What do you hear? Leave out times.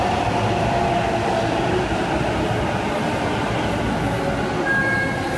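JR East E233-series Chuo Line electric train pulling into the station and braking, its motor whine slowly falling in pitch over steady wheel and running noise.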